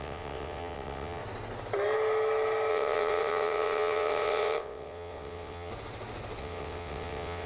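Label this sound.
steam whistle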